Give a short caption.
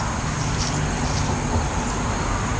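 Wooden kubb game pieces.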